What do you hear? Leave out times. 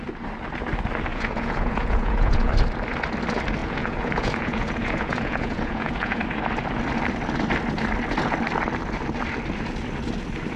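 Electric bike with wide tyres rolling over a gravel and dirt track.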